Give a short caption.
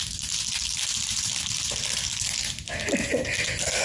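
Plastic chocolate-bar wrapper crinkling and rustling as it is twisted and pulled at by hand, trying to tear it open.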